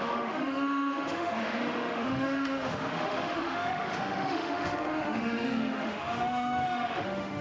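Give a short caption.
Many calves bawling over one another without a break, overlapping calls rising and falling in pitch, with a few sharp knocks among them.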